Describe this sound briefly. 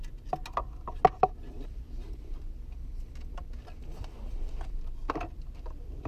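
Plastic wiring-harness connectors clicking and wires rustling as they are handled and plugged together, in scattered sharp clicks.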